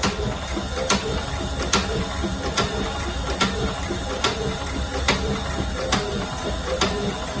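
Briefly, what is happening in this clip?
Cobra Class 4 leather sewing machine stitching slowly through a leather sheath.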